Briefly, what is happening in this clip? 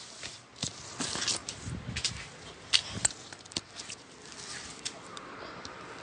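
Handling noise from a phone being carried and moved.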